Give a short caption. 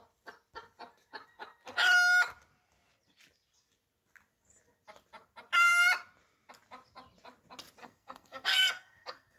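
Chicken clucking in a quick, steady run of short clucks.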